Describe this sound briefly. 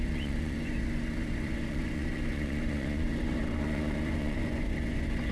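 A motor vehicle engine idling steadily, a constant low hum with a few faint high chirps over it.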